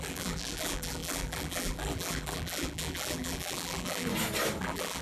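Hand saw cutting back and forth through the bone of a hanging side of pork, a steady rasping stroke about four times a second.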